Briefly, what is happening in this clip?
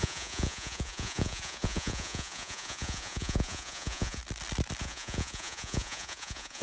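Consumer ground fountains (safe-and-sane fireworks) spraying crackling sparks.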